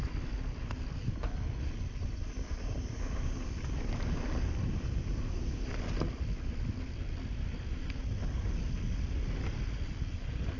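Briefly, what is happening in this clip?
Wind buffeting a camera microphone mounted on a Norco mountain bike, over a steady rumble of tyres rolling on a dirt trail. Now and then a sharp click or rattle comes from the bike.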